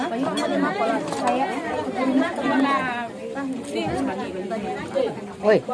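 Women's voices talking over one another in lively chatter, with a short lull in the middle.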